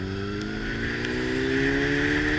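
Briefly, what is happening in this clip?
Motorcycle engine on a wet road.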